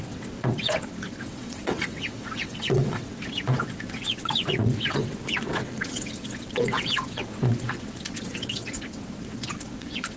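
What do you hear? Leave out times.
Many ducklings peeping in short, high chirps all through, with small splashes and drips as they paddle in shallow water.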